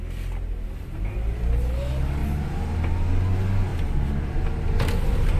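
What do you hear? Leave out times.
Car heard from inside the cabin while driving.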